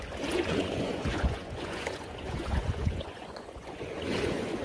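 Wind gusting across the microphone with low rumbles over the steady wash of small waves at the shoreline.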